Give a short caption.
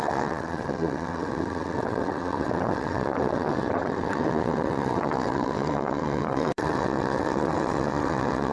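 Motorcycle running under way, its engine mixed with heavy wind buffeting on the microphone and tyre noise over a rough, broken road surface.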